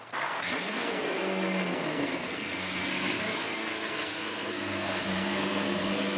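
A Lamborghini Aventador's V12 engine starts about half a second in, its revs climbing briefly before it settles into a steady idle.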